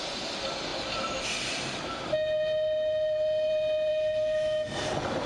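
Manx Electric Railway tram's horn sounding one steady note for about two and a half seconds, starting abruptly about two seconds in and cutting off sharply, over a steady rushing noise as the tram approaches.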